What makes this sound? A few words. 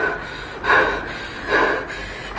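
breathing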